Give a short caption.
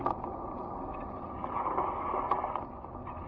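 A car driving, heard from inside the cabin: steady road and engine noise.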